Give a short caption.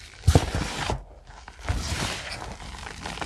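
Hands crushing and crumbling reformed gym chalk blocks: soft, powdery crunches in irregular bursts.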